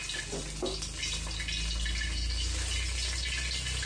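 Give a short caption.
Hot cooking oil lightly sizzling and crackling around a whole Scotch bonnet pepper frying in a large pot.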